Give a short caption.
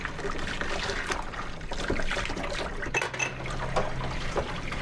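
Kitchen mixer tap running into a sink full of dishes, with dishes knocking and clinking as they are washed by hand.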